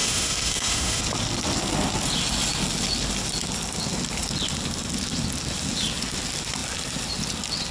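Bacon sizzling in a homemade frying pan just taken off the fire, a steady hiss broken by a few sharp clicks, the loudest about half a second in.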